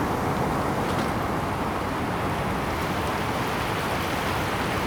the waves dashed against the rocks, Sound of the waves, birds sound
Zoom H2n MS+XY